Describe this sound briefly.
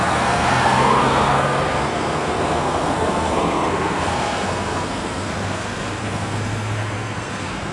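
Heavy diesel trucks, among them Scania tractor units hauling long grain trailers, passing one after another on a highway.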